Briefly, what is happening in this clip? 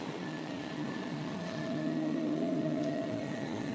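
Automatic maxi roll paper band saw cutting machine running.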